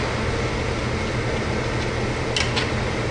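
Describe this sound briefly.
Steady hum of factory machinery.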